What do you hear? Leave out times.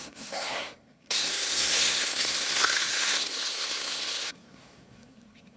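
A knife cutting through a crusty browned pork roast.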